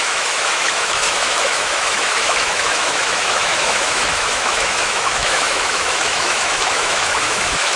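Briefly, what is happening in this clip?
Floodwater of the Buffalo River rushing steadily under a bridge and past slabs of jammed ice, an even rushing noise without breaks.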